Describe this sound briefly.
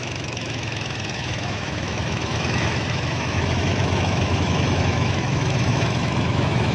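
Small petrol engine driving a rice thresher, running steadily under load as rice stalks are fed into the drum.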